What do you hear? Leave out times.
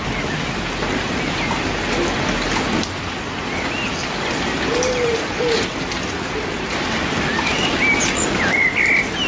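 Steady heavy rain falling on tree leaves.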